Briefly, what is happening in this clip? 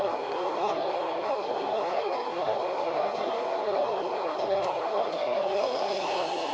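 Cordless Ryobi driver's motor whining under load in two long runs.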